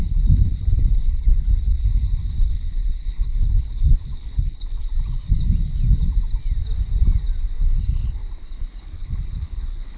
東源國家重要濕地, Mudan Township - Beside the wetland
Beside the wetland, Traffic sound, Birds sound, There is construction sound in the distance, Frog croak, Dog barking